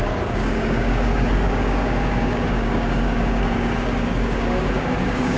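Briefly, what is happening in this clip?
New Holland T5.140 tractor engine running steadily, heard from inside the closed cab.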